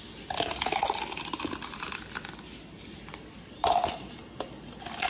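Thick blended frappuccino pouring from a blender jar into a clear plastic cup in three spurts, spattering and crackling against the plastic.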